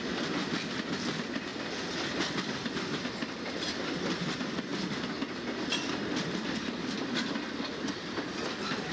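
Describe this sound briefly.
Amtrak passenger train's cars rolling past close by: a steady rumble of wheels on rail with clickety-clack over the rail joints.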